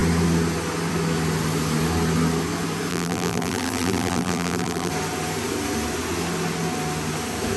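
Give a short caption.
Shark NZ850UKT corded upright vacuum cleaner running steadily during floor cleaning, a continuous motor hum with airflow noise.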